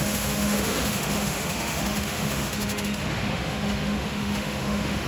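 3D-printed split-flap display sign, its flaps clicking rapidly as the letters flip over, stopping about two seconds in. Under it is a steady hum and the general noise of a busy hall.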